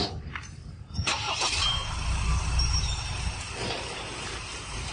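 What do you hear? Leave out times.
A few sharp clicks and a low thump.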